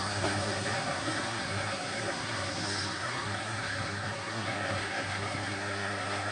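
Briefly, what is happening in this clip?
Hotpoint WF250 front-loading washing machine in a short spin burst.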